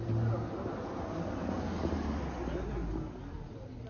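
A car driving past close by on a city street: a low engine hum that drops in pitch as it goes by, with tyre noise swelling and fading around the middle.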